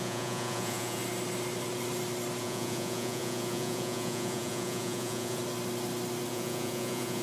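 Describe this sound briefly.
Belt grinder running steadily with a coarse 60-grit belt while a steel adze bevel is hollow ground against its large contact wheel, throwing sparks. The grinding contact comes and goes.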